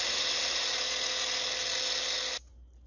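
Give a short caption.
A small electric kitchen appliance motor runs steadily in bursts with a low hum under it.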